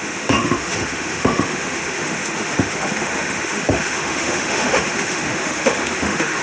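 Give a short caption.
Sliced onions frying in oil in a pan, a steady sizzle, with a dozen sharp knocks and clicks over it.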